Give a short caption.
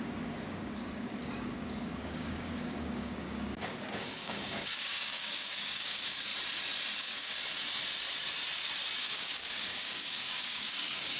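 CNC plasma torch cutting a metal pipe on a rotary chuck.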